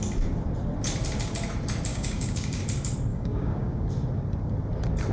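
Scattered light clicks from computer keys and buttons, over a steady low hum. The clicks come thickest in the first three seconds and again near the end.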